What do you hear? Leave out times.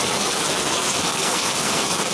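Steady rain falling: an even, unbroken hiss of many drops, with no thunder.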